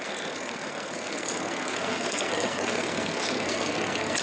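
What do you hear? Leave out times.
Bicycle rolling over the planks of a wooden boardwalk, a steady rolling noise with scattered sharp clicks and rattles as the wheels cross the boards.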